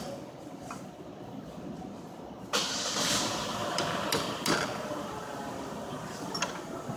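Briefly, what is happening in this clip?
Sharp metallic knocks from hand tools on suspension parts.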